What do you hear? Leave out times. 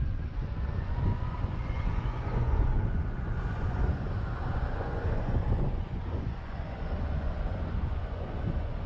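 Vehicle engine running steadily with a heavy low rumble.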